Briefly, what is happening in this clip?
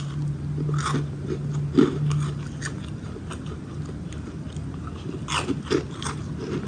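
Close-up biting and chewing of a crunchy pickle.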